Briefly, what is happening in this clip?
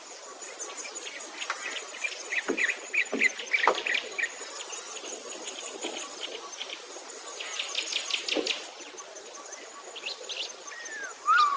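Outdoor birdsong: many birds chirping and trilling in quick repeated notes, with a faint high insect buzz pulsing on and off.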